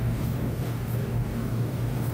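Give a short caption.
Steady low hum of background noise with a few faint, light ticks scattered through it.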